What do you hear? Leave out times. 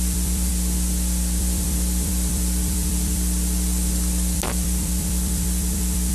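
Steady low electrical hum with a faint hiss: the background noise of a silent film transfer with no recorded sound.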